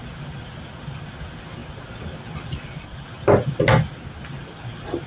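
Two short knocks about half a second apart, a little past the middle, as things are handled on a craft table. A few faint clicks follow, with quiet room noise in between.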